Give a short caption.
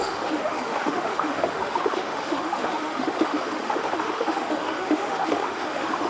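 Shallow stream water rushing steadily over a flat rock bed.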